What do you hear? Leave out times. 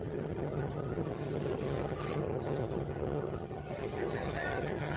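The Shockwave jet truck's afterburning jet engines at full thrust on its run down the runway, heard as a steady, dense rush of jet noise. Crowd voices are heard over it.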